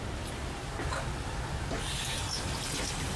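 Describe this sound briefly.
A few light glass clinks.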